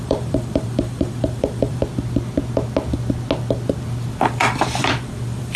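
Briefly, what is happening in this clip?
Small ink pad dabbed rapidly onto a clear stamp on a plastic stamping-platform lid.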